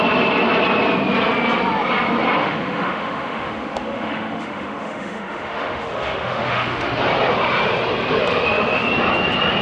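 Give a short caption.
Beriev Be-200 amphibian's twin D-436TP turbofans running through a display pass.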